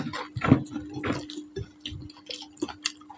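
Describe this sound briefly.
Two people eating tehari rice by hand: scattered wet smacks, chewing clicks and the squish of fingers working rice on the plates, over a steady low hum.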